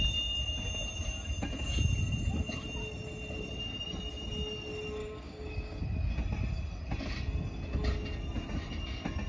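Steel wheels of Caltrain gallery passenger cars squealing against the rails as the train rolls into the yard: a steady high squeal over a low rumble. The squeal drops a little in pitch and weakens about halfway through, and a few knocks come in the second half.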